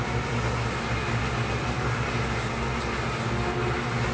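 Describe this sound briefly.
JF forage harvester running steadily: a continuous machine hum with several steady tones that stays unchanged throughout.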